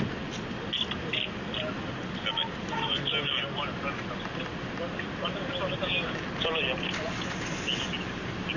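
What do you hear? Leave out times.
Indistinct men's voices calling out in short bursts over a steady outdoor background hum.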